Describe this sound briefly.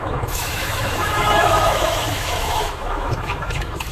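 Water splashing and running in a stainless steel kitchen sink as the jug of a mini nut-milk maker is emptied and rinsed under the tap.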